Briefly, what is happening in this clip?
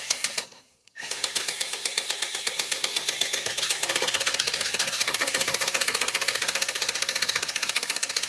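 Drill-powered nibbler attachment punching its way through sheet metal: a fast, even chatter of tiny punches over the drill motor's steady whine.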